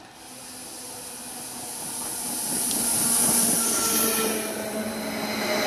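Double-deck electric multiple unit train approaching and running past alongside the platform, growing louder to a peak about three and a half seconds in. A strong high hiss rides over several faint tones that slowly fall in pitch.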